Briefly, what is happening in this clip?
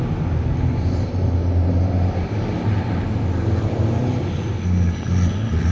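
Racing trucks' diesel engines running hard past on a wet track, the engine note stepping up and down with gear changes.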